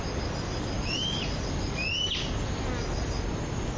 Birds singing, In the woods, Wind
Zoom H2n MS +XY